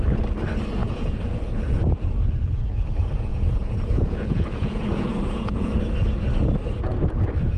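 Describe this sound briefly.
Mountain bike ride on a dirt trail: wind buffeting the microphone and tyres rumbling over the ground, with scattered clatter from the bike.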